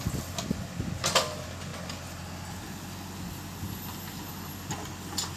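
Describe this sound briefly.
JCB 3DX backhoe loader's diesel engine running steadily as it digs and loads earth. Separate clanks and thuds come from the steel bucket scraping the pile and dumping soil into a steel tipper trailer.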